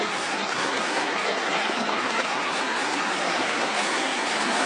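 Creek water rushing steadily over rocks and shallow riffles.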